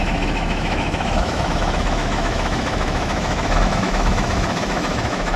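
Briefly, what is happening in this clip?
Heavy diesel engines of earthmoving machines, a wheel loader and an excavator, running steadily with a low hum.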